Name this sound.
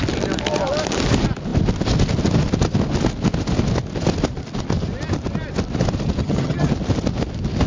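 shouting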